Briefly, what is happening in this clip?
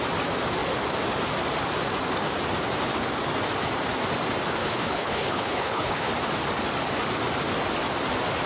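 Small waterfall on a snowmelt-swollen creek, water pouring heavily over a low rock ledge with a steady rushing splash close to the microphone.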